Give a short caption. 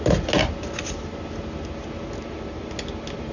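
Small metal clicks and taps of carbon brushes being worked into the brush holder of a Fiat 126 starter motor by hand.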